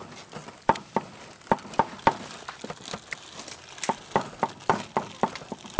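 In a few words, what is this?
knocking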